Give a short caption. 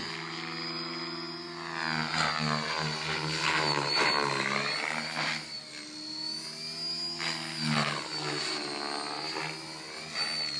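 Radio-controlled aerobatic model airplane flying: the motor and propeller buzz steadily, the pitch gliding up and down again and again, with louder swells as the plane comes closer.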